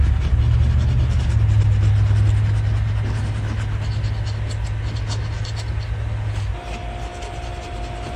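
Cotton swab rubbing and scratching over the scaled surface of a cast artificial canvasback duck foot, wiping thinned black paint off to antique it: a run of faint quick scratches. A low steady hum sits underneath and stops near the end.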